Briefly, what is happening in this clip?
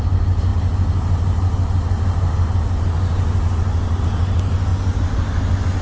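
Steady low drone of a ship's engines and machinery, heard aboard a vessel moving through sea ice alongside an icebreaker.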